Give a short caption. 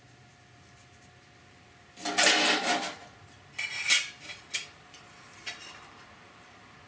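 Sheet-steel patch panel pieces clattering and scraping against the truck's steel core support as they are held up, shifted and test-fitted.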